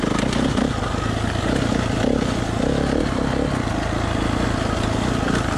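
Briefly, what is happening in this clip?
Dirt bike engine running at fairly steady revs as the bike rides over a rocky trail.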